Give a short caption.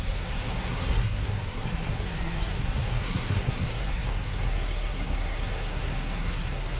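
Cabin noise of a Piper PA-28 single-engine light aircraft landing: a steady engine drone and rush of air.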